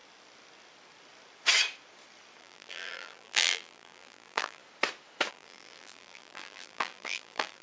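Two short hissing puffs of air about two seconds apart, then a string of sharp clicks and lighter ticks from small hard objects being handled on a bench.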